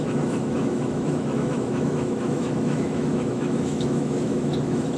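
Boxer mother dog panting steadily while her newborn puppies nurse, with two brief faint high squeaks about four seconds in.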